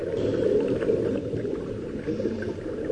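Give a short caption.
Scuba divers breathing through their regulators underwater.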